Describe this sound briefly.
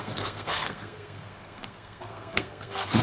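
Ballpoint pen scratching across plastic embossing film (German film) in a few short strokes along a ruler, each stroke raising a tactile line.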